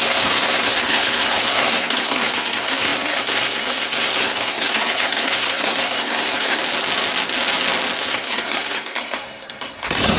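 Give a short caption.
Ground-firework spark waterfall burning, a dense steady hissing crackle much like heavy rain.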